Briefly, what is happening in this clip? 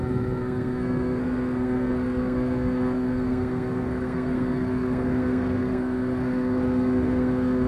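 Mini Talon FPV plane's electric motor and propeller in flight, heard through the onboard camera as a faint, steady hum made of a few fixed tones.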